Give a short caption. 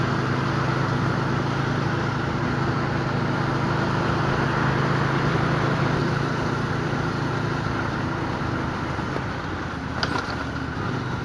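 Motorcycle engine running steadily while riding, heard over a wide rush of wind noise from the onboard camera.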